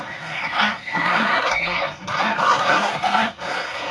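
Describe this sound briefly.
A flock of white domestic geese honking, many calls overlapping with no pause.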